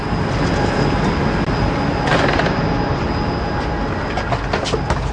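Steady hum of a standing Lastochka electric train and platform noise while a wheeled suitcase is pulled along and into the carriage. There is a brief louder rattle about halfway through and a few short knocks near the end.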